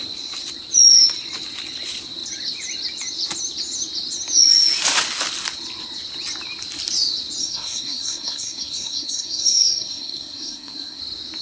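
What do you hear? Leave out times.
A steady, high-pitched insect drone.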